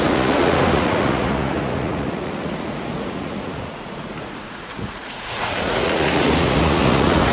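Sea surf breaking and foam washing over the shallows, with wind buffeting the microphone. The wash eases about three and a half seconds in, then a new wave comes in about five and a half seconds in.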